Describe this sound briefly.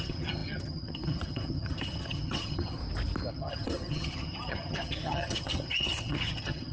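Tennis rallies on a hard court: sharp racquet-on-ball hits and ball bounces coming in irregular runs, with footsteps and a few brief, faint voices.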